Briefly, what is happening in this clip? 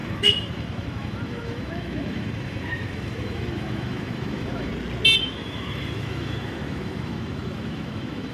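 Roadside traffic on a wet road: vehicles passing with a steady low rumble and tyre noise.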